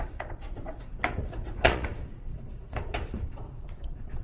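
Solar panel cables being pulled by hand along the van's metal roof channel: scattered knocks and rubbing against the sheet metal, the sharpest knock about two seconds in.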